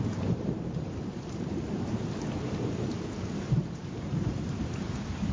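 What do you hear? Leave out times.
Thunderstorm: steady rain falling.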